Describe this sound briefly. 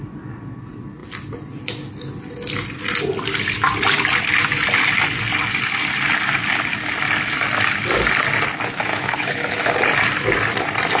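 Cloudy water being poured slowly off settled wheat starch, from one steel vessel into another.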